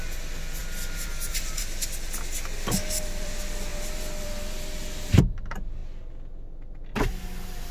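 Hyundai Avante's electric power-window motor running as the door glass moves, a steady whine that stops with a thump when the glass reaches its stop. After a short pause the motor starts again with a knock and whines on near the end.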